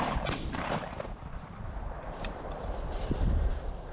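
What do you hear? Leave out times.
Footsteps and rustling through dry grass with wind on the microphone.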